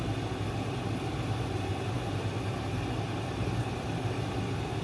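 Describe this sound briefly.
A pot of pork boiling on the stovetop with a steady low rumble.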